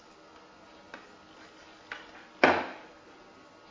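A 3.5-inch hard drive and its plastic USB-to-SATA adapter being handled: a few light clicks, then one sharp clack about two and a half seconds in that dies away quickly.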